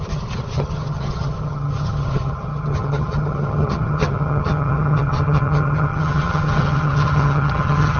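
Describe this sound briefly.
Dry grass rustling and crackling as an Arctic ground squirrel stirs in its nest, waking from hibernation.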